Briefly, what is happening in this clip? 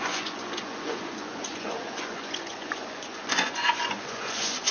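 Small scrapes, rustles and clicks as oily rags are worked into a steam engine's firebox and set alight.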